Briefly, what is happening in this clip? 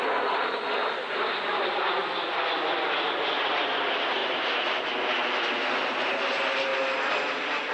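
Two Embraer Phenom 100 light jets passing overhead in formation, their turbofan engines giving a steady, loud rushing jet noise with a faint steady tone in it.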